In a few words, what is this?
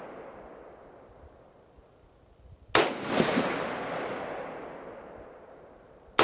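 rifle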